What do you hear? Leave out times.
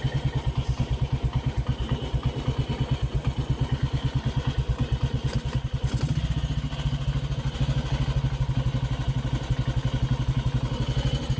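Motorcycle engine running at low revs with a steady, even beat, the bike slowed to a stop.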